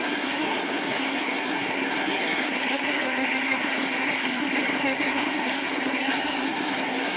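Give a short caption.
Diesel locomotive engine idling steadily.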